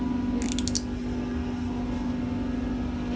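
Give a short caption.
Doha Metro train running between stations, heard from inside the car: a steady hum from the drive with a low rumble underneath, and a few light clicks and a short rattle.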